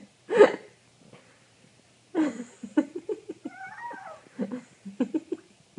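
Jack Russell terrier and orange tabby cat play-wrestling: bursts of short, low growling grunts, a loud breathy huff about half a second in, and a drawn-out, wavering cat cry near the middle.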